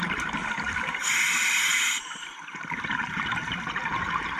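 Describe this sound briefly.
Scuba regulator breathing underwater.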